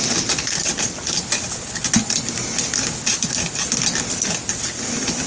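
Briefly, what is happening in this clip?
Small hand ratchet clicking in short, irregular runs, with light metal clinks of a socket on fasteners at the base of a motorcycle engine's cylinders.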